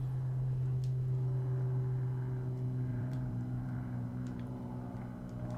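A steady low hum, with a few faint clicks about one and three seconds in.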